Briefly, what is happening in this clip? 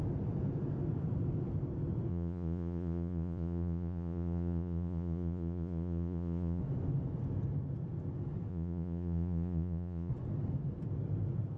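Car driving on an asphalt road, heard from inside the cabin: steady, low engine and tyre noise.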